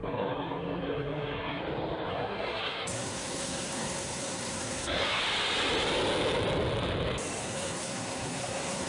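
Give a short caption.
Jet aircraft engine noise.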